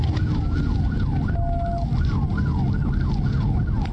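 Police car siren in yelp mode, rising and falling quickly about three times a second, over the loud engine and road noise of a cruiser at speed in a pursuit.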